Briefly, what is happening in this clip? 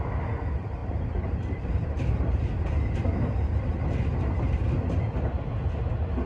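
Sotetsu commuter electric train running along the line, heard from inside the leading car.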